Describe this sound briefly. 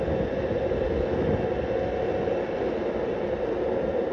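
Boosted Mini X electric skateboard riding at speed.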